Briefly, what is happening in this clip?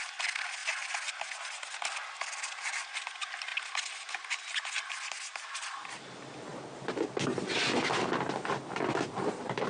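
Gloved hands rubbing and pressing a rubber floor mat against the cab floor, giving faint, intermittent scratchy scraping and rustling.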